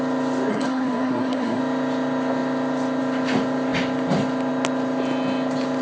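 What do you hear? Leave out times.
Inside a 213-series electric train while it runs: a steady hum made of several tones.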